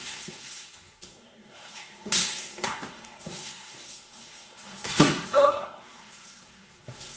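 Foam pool-noodle practice swords slapping together and against the sparrers in a quick exchange: a few sharp hits, the loudest about four and a half seconds in.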